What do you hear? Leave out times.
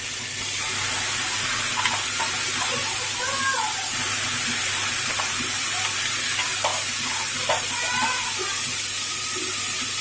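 Wet tomato, green chili and ginger paste sizzling in hot mustard oil in a stainless steel kadai.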